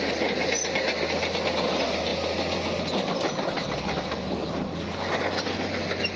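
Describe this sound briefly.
Heavy diesel earthmoving machinery running: a steady engine drone whose pitch rises and falls several times, as under changing load.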